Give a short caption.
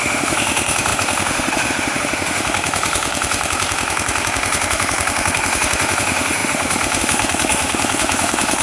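Single-cylinder diesel engine of a Kubota two-wheel walking tractor running steadily under load as it pulls a disc plough through the soil.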